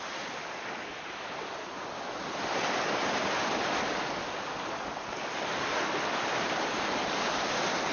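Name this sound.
ocean waves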